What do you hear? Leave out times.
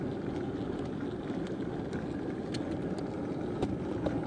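Model freight train running, heard from a camera riding on one of its wagons: a steady rumble of the wheels on the track and the drive, with scattered sharp clicks as the wheels cross rail joints and points.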